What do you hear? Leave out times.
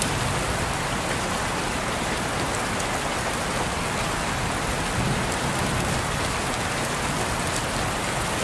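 Steady rain falling, with scattered single drops ticking.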